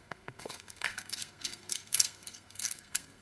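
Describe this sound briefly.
Close-up handling of a small paper instruction leaflet from a Kinder Joy toy, crinkling irregularly in the fingers, with light clicks of small plastic toy parts being picked up.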